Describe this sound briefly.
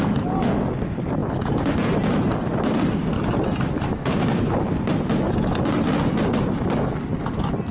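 Fireworks display.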